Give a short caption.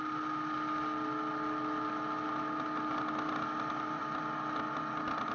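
Fecon masticator running steadily while it chews through blackberry brush, with engine and hydraulic hum, heard from inside the operator's cab.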